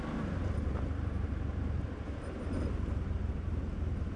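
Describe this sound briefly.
Motor vehicle engine running while driving, with road noise; the engine note shifts up and down from stretch to stretch.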